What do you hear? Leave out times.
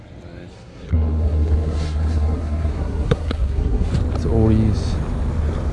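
Wind buffeting the microphone.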